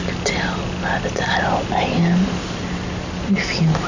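A woman whispering softly, with a few sharp clicks.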